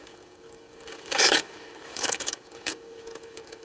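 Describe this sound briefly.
Metal clinks and clicks from an induction motor's end bell and through-bolts being handled and fitted back on. There are a few sharp clicks.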